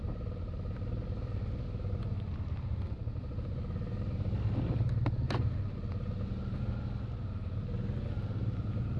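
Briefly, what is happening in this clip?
Suzuki V-Strom's V-twin engine running on a rough trail, its note rising and falling with the throttle.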